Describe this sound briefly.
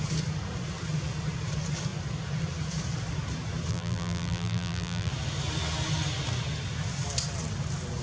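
Steady low outdoor rumble with indistinct distant voices, broken by a couple of faint sharp clicks.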